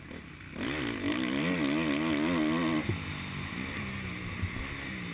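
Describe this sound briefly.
Motocross bike engine revving up and down on a dirt track, over rushing wind and dirt noise, heard from a camera mounted on the bike.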